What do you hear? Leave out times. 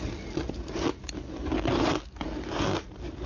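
Close-miked crunching of frosty ice being bitten and chewed: sharp, irregular crunches bite after bite, with longer stretches of grinding crackle as mouthfuls are chewed.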